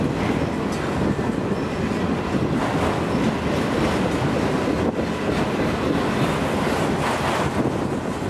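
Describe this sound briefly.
Freight train's autorack cars rolling steadily past on the rails, with some wind noise on the microphone.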